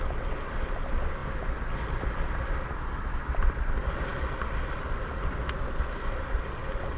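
Wind rumbling on the microphone of a camera riding a bicycle, over steady tyre and road noise, with one sharp click about three-quarters of the way through.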